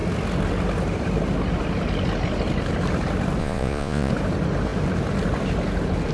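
Boat motor running at a steady low rumble, mixed with wind and water noise.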